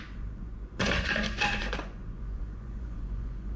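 Stainless steel nuts clinking against each other inside a slip ring cover as a hand rummages through them to draw one out: a quick run of sharp metallic clinks about half a second in, lasting about a second.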